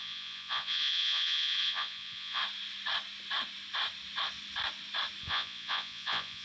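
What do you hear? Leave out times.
DCC sound decoder in a 00 gauge model saddle-tank steam locomotive, playing through its small speaker.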